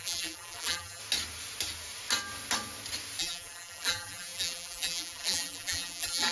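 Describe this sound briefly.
Tomatoes, onion and garlic sizzling in oil in a metal wok.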